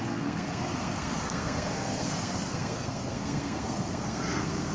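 Steady rushing outdoor background noise, with one faint click about one and a half seconds in.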